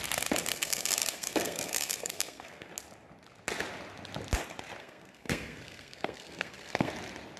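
A ground firework fountain spraying sparks with a dense crackle that fades out about two and a half seconds in, followed by about half a dozen separate firecracker bangs.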